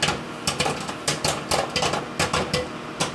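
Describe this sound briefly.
A bag of butter microwave popcorn popping inside a running microwave oven: many quick, irregular pops over the oven's steady hum.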